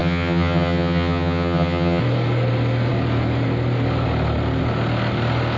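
Corded Bosch jigsaw running steadily at a constant pitch, its blade cutting up through a boat's coach roof.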